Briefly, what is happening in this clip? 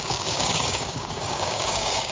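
Wrapping paper rustling and crinkling in irregular swells as a package is unwrapped by hand, with a few light clicks.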